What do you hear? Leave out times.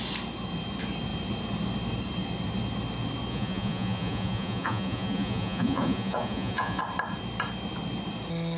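CNC router spindle milling cherry wood with a small end mill: a steady motor whine under the chatter of the cutter.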